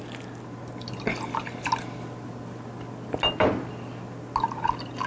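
A few quiet clicks of chopsticks and eating, then beer poured from a glass bottle into a glass, liquid trickling and dripping in the second half.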